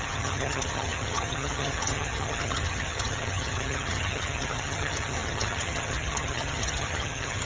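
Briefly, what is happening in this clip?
Steady trickle of running water in a koi fry tank, over a continuous low hum.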